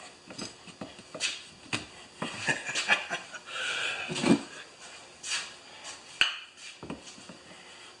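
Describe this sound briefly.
Tire irons and a long pry bar clanking and scraping against a small tractor tire's metal rim on a manual tire changer as the bead is worked over the rim.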